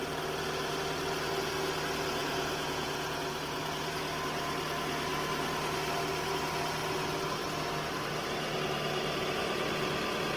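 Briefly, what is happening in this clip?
Toyota Estima engine idling steadily, heard up close in the open engine bay.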